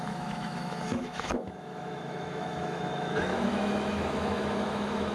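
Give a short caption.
Riding lawn mower running under a homemade fan rig.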